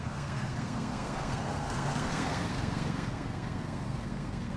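Road traffic: a vehicle passes, its noise swelling and fading around the middle, over a steady low engine hum.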